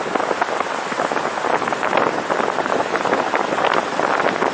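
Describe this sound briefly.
Steady road and wind rush from a moving car, picked up by a car-mounted 360 camera.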